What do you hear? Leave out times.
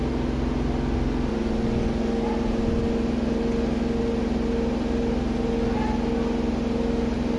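Caged lovebirds giving short, high chirps and squeaks now and then.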